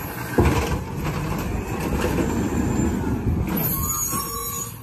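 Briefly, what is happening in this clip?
Peterbilt 320 recycling truck with an Amrep automated side-loader: the engine and hydraulic arm run as the arm grabs, lifts and dumps recycling carts, with repeated bangs of the carts and clatter of the recyclables falling into the hopper.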